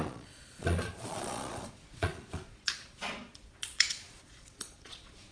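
Close-up eating sounds: a sharp click just after the start, a short noisy stretch, then a run of crisp bites and mouth clicks as a piece of food is bitten and chewed.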